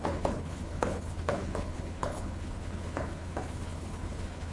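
Stylus writing on an interactive whiteboard screen: a series of irregular taps and short scrapes as the letters are drawn.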